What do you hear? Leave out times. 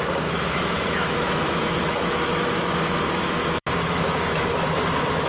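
Wacker Neuson 9503 wheeled excavator's diesel engine running steadily as it works its boom.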